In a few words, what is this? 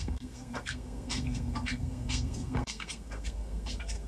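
wall clock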